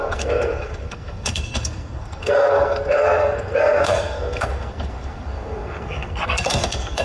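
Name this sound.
busbars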